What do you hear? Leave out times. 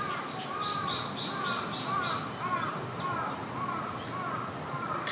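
Birds calling from the trees.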